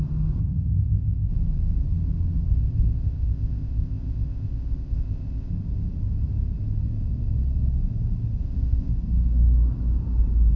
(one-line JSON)
{"title": "Utena, Lithuania, pipe under the street", "date": "2017-07-28 14:50:00", "description": "there is new pipe for water under the street. I have placed a pair of omnis in it", "latitude": "55.51", "longitude": "25.60", "altitude": "103", "timezone": "Europe/Vilnius"}